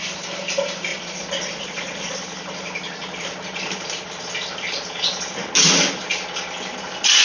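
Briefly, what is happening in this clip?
Water running through a Kent RO water purifier as it is tested, with a steady low hum underneath.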